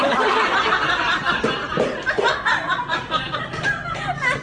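A group of women laughing hard, mixed with bits of talk.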